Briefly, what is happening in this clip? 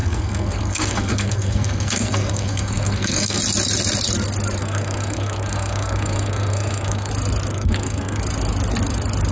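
A 2000 Scott Boulder mountain bike's drivetrain turning on a stand: the chain runs over the chainring and rear cassette with a steady whir, and the rear hub ratchets. Scattered sharp clicks come as the chain moves across the sprockets.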